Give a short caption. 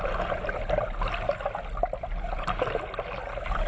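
Sea water rushing over a submerged action camera's housing: a loud, continuous, muffled wash with a steady low hum beneath it.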